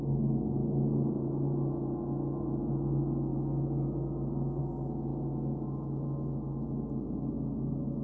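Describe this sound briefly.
Large hanging gongs played with soft felt mallets: a sustained wash of many overlapping low tones that swells and ebbs gently.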